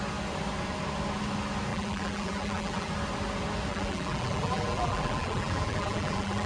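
Steady noise and low hum of bakery equipment running, unchanging throughout.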